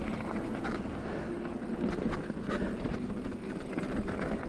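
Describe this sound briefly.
Felt Decree 3 mountain bike rattling down a rocky dirt trail: tyres rolling over loose rock and dirt, with many sharp knocks and clatters from the bike as it hits rocks and bumps.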